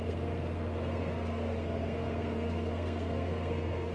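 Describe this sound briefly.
John Deere tractor's diesel engine running steadily while pulling a row-crop planter, heard from inside the cab as a steady low drone.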